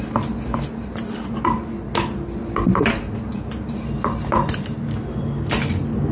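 Wooden rolling pin rolling out wheat dough on a round wooden board, making irregular clacks and knocks several times a second.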